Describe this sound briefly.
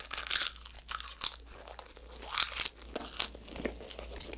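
Sheets of edible coloured paper being bitten and chewed close to the microphones: crisp crunches and crackles throughout.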